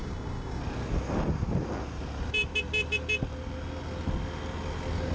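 Motorcycle engine running with wind noise on the helmet camera. About halfway in, a horn gives five quick beeps in a row as a car cuts across the bike's path.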